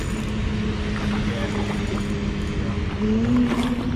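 Ultralight spinning reel being cranked to bring in a hooked fish, under a steady low hum that steps up slightly in pitch about three seconds in.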